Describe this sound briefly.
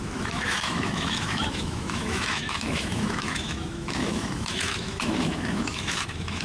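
Handling noise of a hand-held camera being carried: irregular rustling, clicks and knocks over a low rumble.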